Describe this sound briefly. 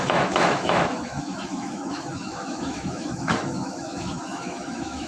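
Large kitchen knife chopping on a cutting board.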